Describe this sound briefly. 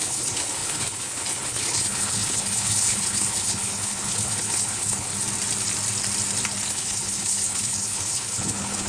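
Ribeye steak searing in a hot skillet, the fat and juices sizzling loudly and steadily.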